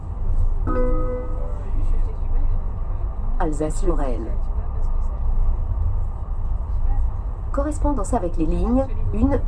Agn s at work Alsace-Lorraine RadioFreeRobots